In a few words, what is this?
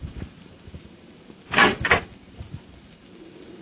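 motorcycle gearshift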